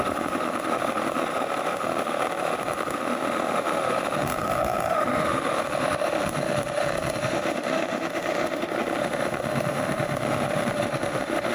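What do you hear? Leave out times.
Two-stroke chainsaw running under load as it rips lengthwise along a felled damar log.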